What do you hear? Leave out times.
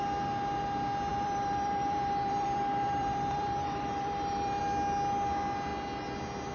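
Intermediate-frequency induction furnace power supply running: a steady whining tone with fainter higher tones over a constant hum and hiss.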